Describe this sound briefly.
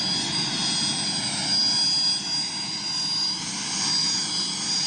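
An Indian Air Force HAL Chetak helicopter's turboshaft engine running on the ground: a steady high turbine whine with the rush of air.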